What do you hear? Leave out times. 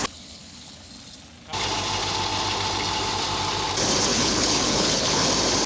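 Wheat thresher running, a loud steady din of machinery with an engine hum underneath. It cuts in and out abruptly.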